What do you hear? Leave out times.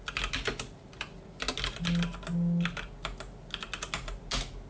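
Typing on a computer keyboard.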